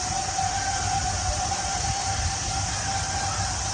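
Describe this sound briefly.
Sangi Railway Hokusei Line narrow-gauge electric train pulling away, its motors giving a steady whine that rises slightly in pitch. A low rumble and a steady high hiss sit underneath.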